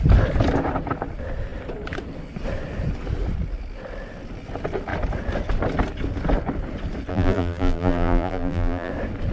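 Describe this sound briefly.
Downhill mountain bike descending a rough dirt trail at speed: tyre noise on dirt and rocks, with the chain and frame rattling and knocking over bumps, and wind rushing over the camera microphone.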